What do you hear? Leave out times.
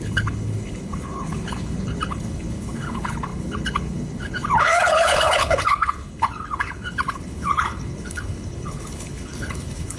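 Domestic turkey gobbling.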